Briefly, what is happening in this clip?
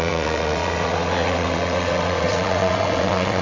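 Hitachi two-level IGBT VVVF inverter of a Tokyu 5050 series train, picked up electromagnetically and mixed with the cabin's running noise: a steady tone that rises slowly in pitch as the train gains speed, over a low hum and rumble.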